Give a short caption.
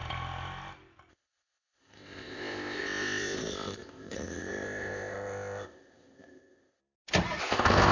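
Motor vehicle engine sounds in separate pieces. There is a short stretch of engine sound, a gap.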